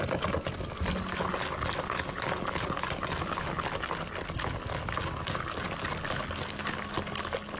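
Wire whisk beating thick cultured cream in a plastic bowl: many quick, wet, irregular clicks and squelches as the wires churn through it. The cream is breaking into butter grains and buttermilk.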